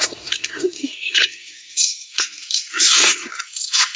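Close-up chewing and biting on pork ribs: a run of sharp crunches, with one longer, louder crunch about three seconds in.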